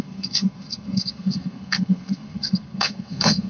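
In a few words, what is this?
trading cards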